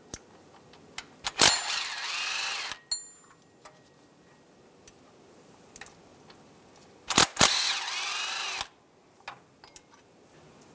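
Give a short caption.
Cordless power tool with a 10 mm socket spinning out the water pump bolts on a 3.6 L V6.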